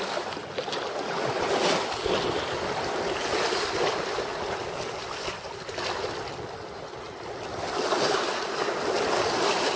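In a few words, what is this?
lake waves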